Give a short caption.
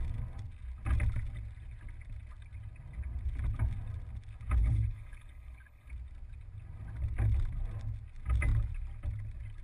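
Single scull being rowed at a steady, easy rate.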